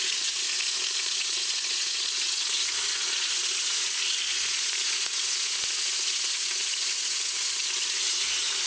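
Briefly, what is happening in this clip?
Partially frozen chicken thighs sizzling steadily and loudly as they brown in hot oil in an Instant Pot's stainless steel inner pot on the sauté setting.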